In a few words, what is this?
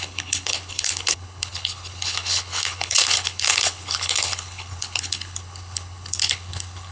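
plastic bag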